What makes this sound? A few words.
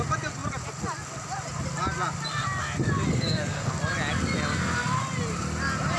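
motorcycle engine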